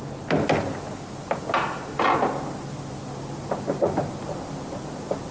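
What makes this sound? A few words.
window crank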